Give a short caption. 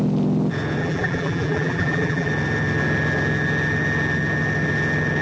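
Steady drone of a tandem-rotor helicopter's engine and rotors, with a constant whine on top.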